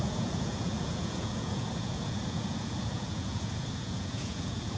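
A steady, even rumble and hiss with no distinct calls or knocks.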